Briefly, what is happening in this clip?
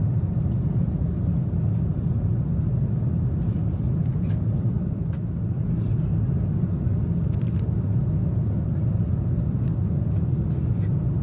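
Steady low rumble of an airliner cabin in flight: jet engine and airflow noise, with a few faint clicks.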